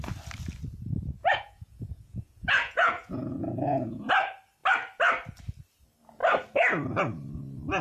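A puppy giving about ten short, high barks, several in quick pairs, with a low rumbling growl between them a little past the middle.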